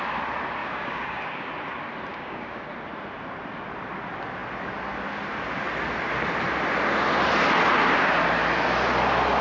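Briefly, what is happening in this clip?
Road traffic on a busy street: a continuous wash of tyre and engine noise that swells as vehicles pass close by, several times over, and dips in between.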